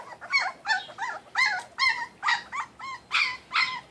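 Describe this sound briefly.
Kuvasz puppies whimpering and yelping.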